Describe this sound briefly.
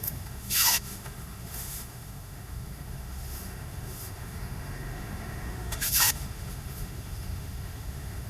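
Steady low road and engine rumble of a moving car heard from inside the cabin, with three short sharp clicks spread through it.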